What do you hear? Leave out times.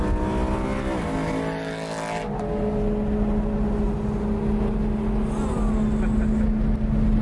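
BMW M3's V8 heard from inside the cabin at freeway speed: a steady engine drone over road noise.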